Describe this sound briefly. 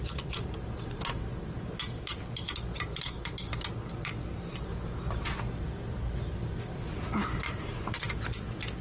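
Metal clicks and clinks of a wrench working the 16 mm bolts that hold an outboard's lower unit, coming in irregular clusters.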